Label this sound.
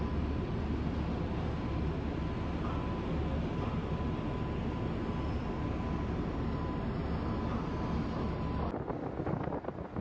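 vehicle engine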